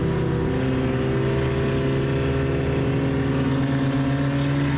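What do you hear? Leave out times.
Several race car engines running hard together in a heat race. Their pitches rise and fall as they accelerate and lift, in a loud, continuous drone.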